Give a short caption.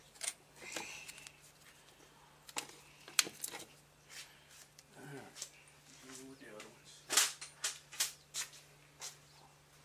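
Scattered sharp clicks and light knocks of metal parts being handled as an outboard's removed cylinder head is turned over in gloved hands, over a steady low hum.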